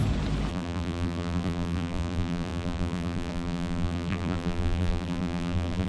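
Spicy-sauced webfoot octopus, shrimp and pork jowl sizzling steadily in a hot griddle pan, with a few small pops.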